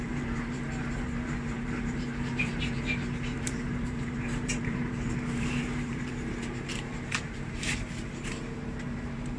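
Midea front-load washing machine's drain pump humming steadily as it drains the tub, with a few faint clicks. The machine is auto-draining on its own, a fault the owner traced to a failed water level sensor (pressure switch).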